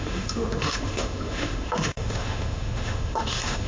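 Chopped vegetables and fish paste being mixed by hand in a stainless-steel bowl: soft wet squishing and rustling, with two sharp clinks against the metal bowl about two seconds in and a second and a half later.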